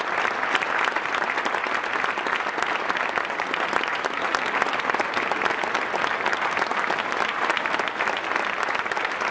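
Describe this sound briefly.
Audience applauding.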